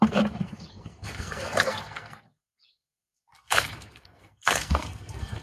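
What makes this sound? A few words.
water pouring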